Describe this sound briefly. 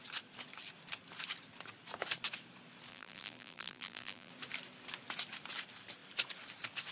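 Longsword flourishing in hard-plated HEMA sparring gloves (Sparring Gloves Infinity Gauntlets). The glove plates and sword grip give a continuous stream of quick, irregular clicks and clacks.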